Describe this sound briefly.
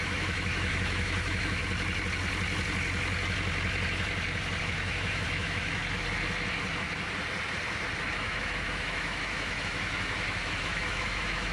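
HMMWV M998A1's 6.2-litre V8 diesel engine running steadily, newly brought back to life after restoration.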